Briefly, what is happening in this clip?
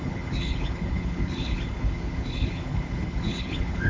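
A paddle steamer under way: a steady low rumble from its engine and paddlewheels.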